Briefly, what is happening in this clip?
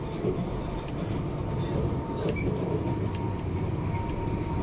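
Tram running along its track, heard from aboard.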